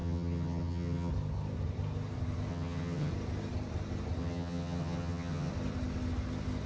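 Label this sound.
car engine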